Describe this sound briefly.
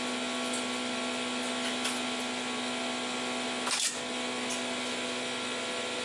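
Steady electrical hum in an interlocking machine room, with a few faint clicks.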